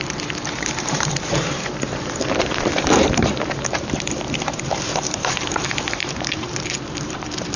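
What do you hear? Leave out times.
Baby rabbit nibbling a piece of banana.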